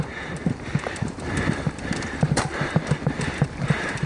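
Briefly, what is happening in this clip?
A camera mounted on a moving road bike picks up a busy, irregular run of knocks and rattles from road vibration over rough asphalt, over a low rumble of wind on the microphone.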